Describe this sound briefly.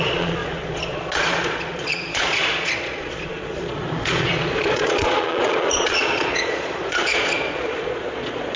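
Badminton rally: rackets crack sharply against the shuttlecock at irregular intervals, with shoes squeaking on the court over a crowd murmur in a large hall.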